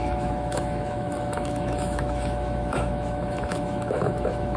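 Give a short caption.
Fingers picking, scratching and pressing at the sealed edge of a cardboard box to break its seal: scattered small taps and scrapes.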